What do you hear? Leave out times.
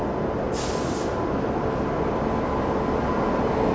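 An electric passenger locomotive and its coaches rolling slowly into the platform. The rumble of wheels on rail grows louder as the locomotive comes alongside and the coaches pass.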